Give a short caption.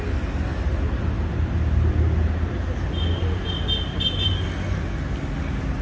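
Steady low rumble of road traffic.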